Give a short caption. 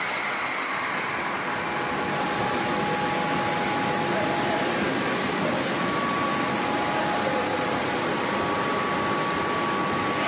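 Steady running noise of industrial plant machinery: a constant wash of noise with two steady hum tones.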